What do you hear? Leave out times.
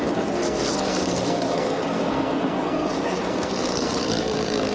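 NASCAR Cup Series stock cars' V8 engines racing past in a pack, a steady drone whose pitch slowly slides as the cars go by. Crowd voices from the grandstand are mixed in.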